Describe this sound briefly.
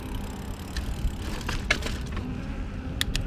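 Mountain bike being ridden on pavement: steady wind buffeting the handlebar microphone and tyre rumble, with scattered sharp clicks and rattles from the bike.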